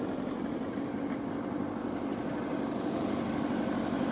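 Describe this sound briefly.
A motor vehicle engine running steadily, getting slowly louder.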